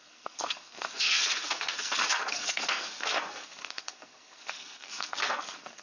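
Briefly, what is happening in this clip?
Paper pages of a model kit's instruction manual rustling and crackling as they are handled and turned. The rustling comes in several bursts, with quiet stretches between them.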